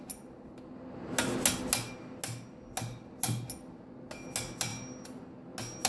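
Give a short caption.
Light hammer taps on a steel punch set against the edge of a Husqvarna 450 chainsaw's reverse-threaded clutch, snugging the clutch tight: about twenty sharp metallic clicks in irregular clusters, some with a brief ring.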